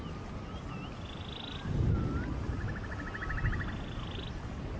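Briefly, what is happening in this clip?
Several songbirds singing in a forest, with short chirping phrases, buzzy trills and whistled notes overlapping.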